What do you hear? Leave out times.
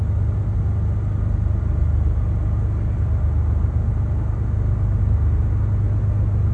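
Diesel freight locomotives running, a steady low engine drone that slowly grows louder.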